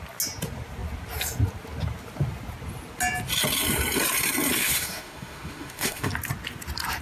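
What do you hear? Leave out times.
Boston Terrier puppy eating raw food from a stainless steel bowl: irregular clinks and scrapes as its teeth and muzzle knock against the metal, mixed with chewing.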